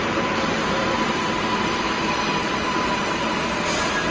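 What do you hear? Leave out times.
R188 subway train pulling into a station and slowing to a stop, with a steady rumble of wheels on rail and a thin steady whine.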